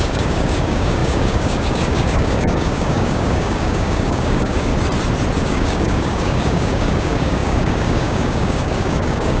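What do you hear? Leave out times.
Colored pencil scratching on paper in continuous back-and-forth shading strokes.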